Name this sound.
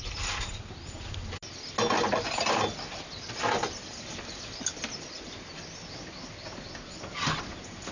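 hammering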